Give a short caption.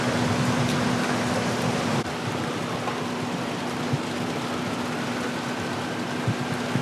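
A faint emergency-vehicle siren wailing in slow rises and falls over steady wet-street background noise.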